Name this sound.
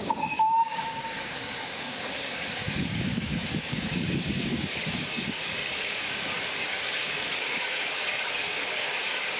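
steam locomotive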